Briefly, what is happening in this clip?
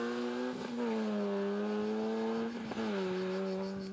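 Peugeot 106 slalom car's engine revving up and backing off over and over as it is driven hard through tight cone chicanes.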